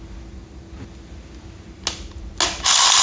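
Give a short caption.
Small plastic toy cases being handled and snapped open and shut.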